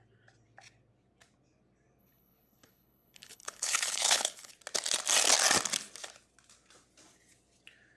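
Foil wrapper of a Topps Gold Label trading-card pack crinkling as it is torn open and pulled off, in two loud bursts of about a second each near the middle. A few light clicks of cards being handled come first.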